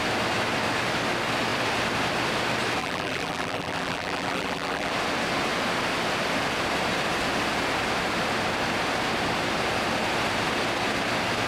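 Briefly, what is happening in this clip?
Steady, even hiss of background noise with a faint low hum beneath it, unchanging throughout.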